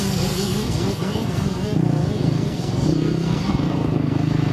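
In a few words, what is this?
dirt bike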